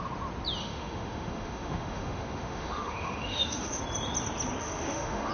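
Birds calling in the background: a short falling whistle about half a second in, then a rapid run of high chirps a little past halfway, over a steady high hiss.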